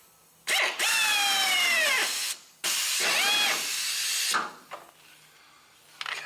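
Pneumatic air drill running in two long bursts, its whine falling in pitch during each, with a hiss of air, as it drills into car-body sheet metal. A shorter burst follows near the end.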